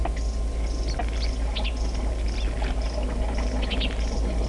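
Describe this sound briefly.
Small birds chirping in the bush, short high calls repeating again and again over a steady low hum.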